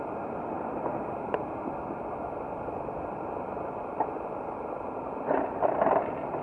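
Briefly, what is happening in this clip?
Steady rushing noise of riding a bicycle along a cycle path: wind and tyre noise.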